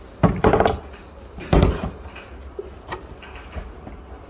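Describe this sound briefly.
Kitchen tap water running into a stainless steel sink while green onions are rinsed.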